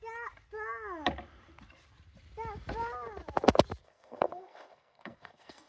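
A young child's short, high-pitched utterances, then a cluster of sharp clattering knocks a little under three and a half seconds in, with a few lighter knocks after: plastic snow shovels striking and scraping on the paved drive.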